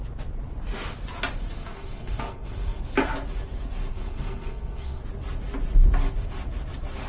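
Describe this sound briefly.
A stain applicator rubbed back and forth over wood in short, repeated strokes while stain is wiped into a wooden box.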